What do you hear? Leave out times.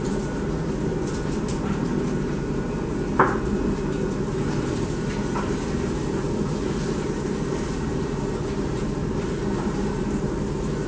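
Food frying in a pan on a gas stove, a steady sizzle, with three sharp clatters of kitchenware.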